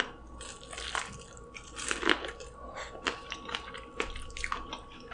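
Close-up chewing and crunching of corn kernels bitten off a sauce-covered cob, with many small wet mouth clicks and crackles.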